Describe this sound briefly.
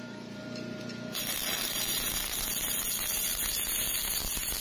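Stick-welding arc from a 2.0 mm E6013 electrode at 100 amps laying a fillet weld on a steel T-joint.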